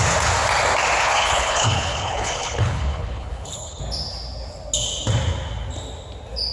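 Basketball bouncing on a hardwood gym floor in a few scattered thumps, with short high squeaks of sneakers on the court.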